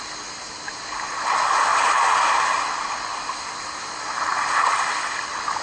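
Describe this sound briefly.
Small sea waves washing up and draining back over a pebble beach.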